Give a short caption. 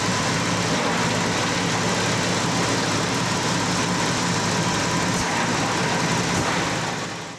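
Multipurpose chopper-shredder running and grinding up branches and leafy stalks, driven by a small red single-cylinder stationary diesel engine: a steady, loud mix of engine hum and chopping noise.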